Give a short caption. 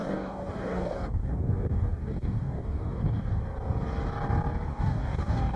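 Off-road race car's engine revving and easing off as it drives over a dirt track, its note rising and falling, under heavy wind buffeting on the microphone.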